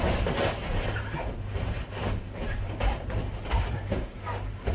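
Kitchen roll rubbing over a glass shower screen as it is wiped down with glass cleaner, in quick irregular strokes with faint squeaks, over a low steady hum.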